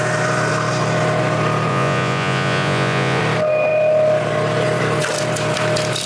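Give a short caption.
Wolfe Ridge 35 HO log splitter's gasoline engine running steadily.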